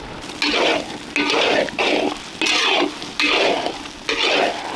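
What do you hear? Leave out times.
Crushed peanuts being stirred into a thick, frying masala in a metal kadai: irregular scraping strokes against the pan over a steady sizzle.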